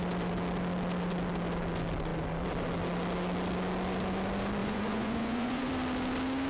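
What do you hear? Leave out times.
Race car engine heard at very loud level from on board at speed, over heavy wind and road noise. Its pitch climbs and falls as it accelerates, changes gear and slows for corners.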